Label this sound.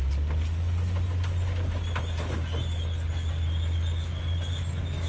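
dump truck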